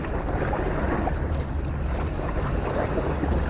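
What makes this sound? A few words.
fishing reel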